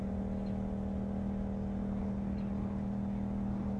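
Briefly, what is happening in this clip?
Yamaha MT-07's parallel-twin engine through an Akrapovic exhaust, heard from on the bike while riding at a steady cruise.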